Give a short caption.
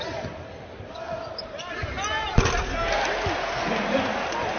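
Basketball game sound in an arena.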